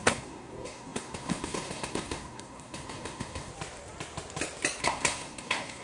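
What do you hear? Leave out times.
Paintball markers firing in a fast, irregular string of sharp pops.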